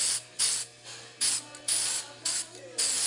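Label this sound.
spray can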